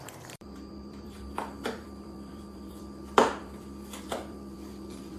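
A spotted cat pawing into a hole in a wall, making a few light knocks and scrapes, the loudest about three seconds in. A steady low hum runs underneath.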